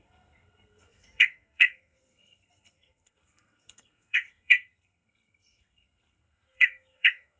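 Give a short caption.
Female yellow-vented bulbul calling.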